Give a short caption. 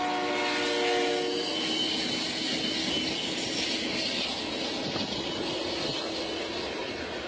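BNSF diesel freight locomotives passing close, sounding the horn.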